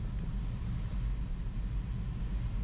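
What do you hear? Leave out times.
Steady low drone of a light aircraft in flight, its engine and rushing air heard inside the cockpit, unchanging throughout.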